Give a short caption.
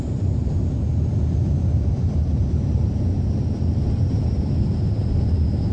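Cab interior sound of a Dodge Ram's 24-valve Cummins 5.9 L inline-six turbodiesel pulling with a high turbo whistle.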